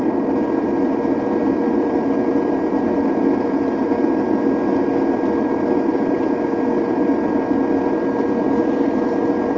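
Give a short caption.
Jasic TIG 200 inverter welder running.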